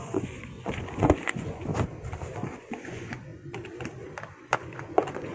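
Kittens scrambling and pawing at a carpeted cat scratching post: scattered soft scuffs, scratches and taps, with a few sharper clicks, the loudest a little past four seconds in.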